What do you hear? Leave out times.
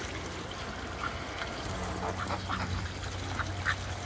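Domestic ducks quacking.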